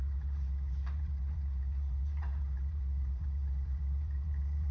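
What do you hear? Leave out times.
Engine of a loaded Chevrolet C70 single-axle log truck running steadily as the truck moves slowly.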